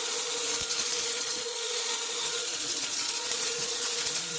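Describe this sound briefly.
Upright bagless vacuum cleaner running on carpet: a steady motor whine under a strong airy hiss, with scattered crackles and clicks of grit and debris crunching up through the nozzle.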